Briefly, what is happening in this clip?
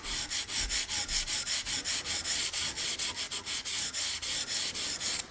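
Green abrasive pad scrubbed back and forth in quick, even strokes over a steel blade, cleaning the residue off a freshly salt-water-etched mark.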